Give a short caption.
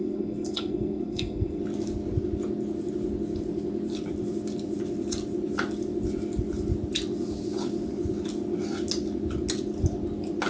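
A person chewing and biting into a fried chicken samosa.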